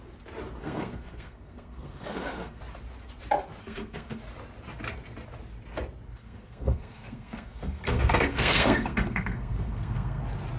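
Front door being unlocked and opened: scattered clicks and rattles from the lock and handle, then a louder rush of noise about eight seconds in as the door swings open.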